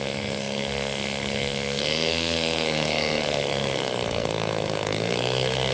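Engine and propeller of a radio-controlled scale Messerschmitt Bf 109 model running on its ground roll across grass. It holds a steady pitch, rises about two seconds in, dips, then climbs again, and cuts off suddenly near the end.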